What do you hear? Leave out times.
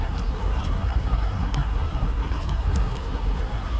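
Typing on a computer keyboard: irregular runs of key clicks with short pauses, over a faint steady hum.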